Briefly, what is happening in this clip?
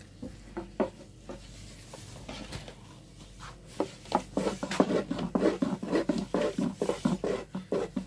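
Long thin wooden rolling pins rolling out flatbread dough on round wooden boards: scattered wooden knocks and rubbing.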